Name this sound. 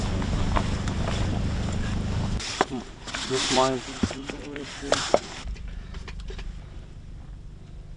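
footsteps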